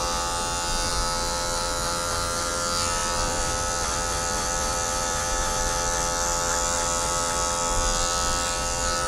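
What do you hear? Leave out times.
Electric hair clipper fitted with a number 1 guard, running with a faint, steady buzz as it cuts a marking line into short hair.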